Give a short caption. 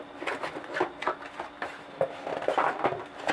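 A metal disc brake rotor and caliper handled in and out of a cardboard box: scattered clinks, taps and knocks.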